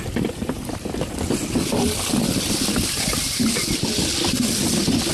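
Vegetables sizzling and bubbling in liquid in a large aluminium cooking pot, stirred with a wooden spoon, with irregular knocks and scrapes through the steady hiss.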